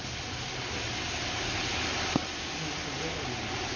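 Mutton pieces sizzling steadily as they fry in ghee in a pot over a wood fire, with a single sharp click a little past halfway.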